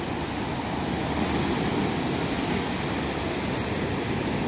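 Ocean surf breaking and washing into the shallows, a steady rushing noise.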